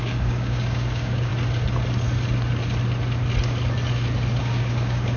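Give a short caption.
Pot of mung bean stew with okra and greens boiling on the stove: a steady bubbling and hiss, under a constant low hum.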